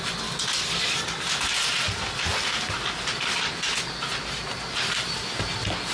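Handling noise from a crocodile-leather dress shoe being picked up and turned over by hand: irregular soft scrapes, rustles and clicks of fingers and leather, with a few light knocks against the tabletop.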